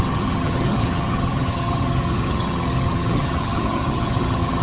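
Outboard boat motor running steadily at trolling speed, a low, even engine hum with a faint steady whine above it.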